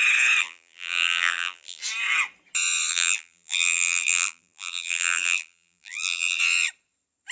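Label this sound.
primate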